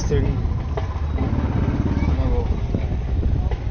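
Steady low rumble from inside a moving cable-car gondola, with a few short clicks and faint voices in the background.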